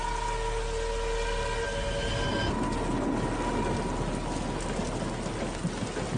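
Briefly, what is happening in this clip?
Film sound of heavy rain pouring, with a deep rumble of thunder starting at the outset.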